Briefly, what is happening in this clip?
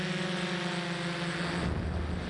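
DJI F450 quadcopter's four electric motors and propellers buzzing in flight, a steady multi-tone whine close to the microphone.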